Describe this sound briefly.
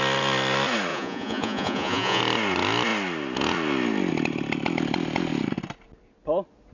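Top-handle chainsaw cutting a notch into a maple trunk at full throttle. The engine note sags and climbs back several times as the bar works through the wood.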